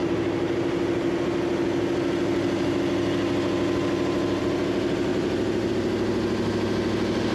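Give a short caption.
Slow riverboat's inboard engine running steadily under way, a continuous drone heard on board.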